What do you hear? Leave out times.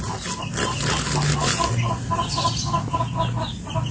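Chickens clucking, with short clicks and rustles through it.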